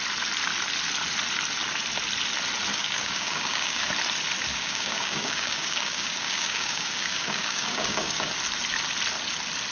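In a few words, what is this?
frying fish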